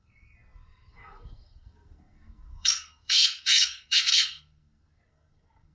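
Black francolin calling: a short note about three seconds in, then three loud, harsh notes in quick succession.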